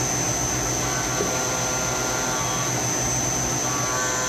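SYIL X7 CNC milling machine running a small end mill through a metal part: a steady machine noise with a steady high whine, and a set of cutting tones that comes in about a second in, drops out and returns near the end. Under it runs the steady hum of a rotary phase converter.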